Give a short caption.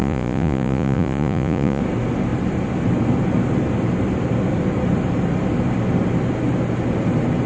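Steady in-cabin driving noise from a car on the road: a low, even rumble of engine and tyres.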